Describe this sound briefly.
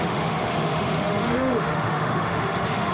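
Gas torch burner firing into a small firebrick melting furnace: a steady, loud rush of flame, heating a crucible of metal to melt it for casting.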